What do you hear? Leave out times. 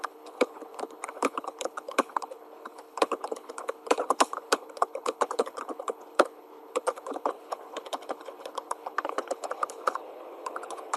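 Typing on a computer keyboard: quick, irregular key clicks in bursts of keystrokes, over a faint steady hum.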